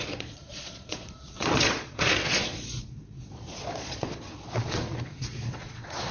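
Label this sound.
paper pages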